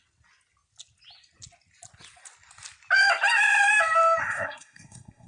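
A rooster crowing once, about two and a half seconds in: one long call that drops in pitch partway through and trails off.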